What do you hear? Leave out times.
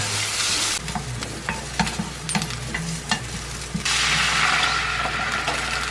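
Sliced onions sizzling in olive oil in a nonstick frying pan while a silicone spatula stirs them, with many light taps and scrapes.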